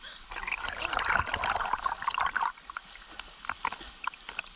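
River water splashing and sloshing as someone swims through it close by: a dense patch of splashing for about two seconds that breaks off suddenly, then scattered drips and small splashes.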